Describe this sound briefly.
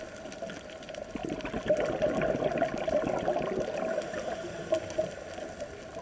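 A scuba diver breathing through a regulator, heard underwater.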